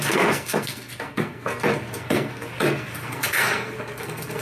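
Irregular clicks, taps and knocks of a utensil and a plastic bowl being handled on a counter during food preparation.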